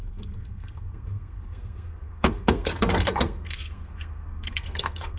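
Steel sockets clinking against one another and the metal toolbox drawer: scattered light clicks, a quick cluster of ringing clinks about halfway through, and a few more near the end, over a low steady hum.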